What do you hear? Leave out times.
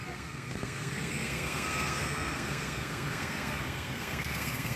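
Steady low outdoor background rumble.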